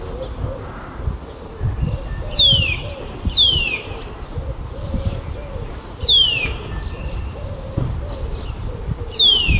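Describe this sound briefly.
Eurasian nuthatch calling.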